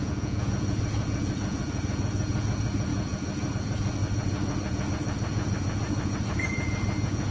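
Zanussi EW800 front-loading washing machine running: a steady low hum with a fast, even mechanical rattle. A faint high steady tone comes in near the end.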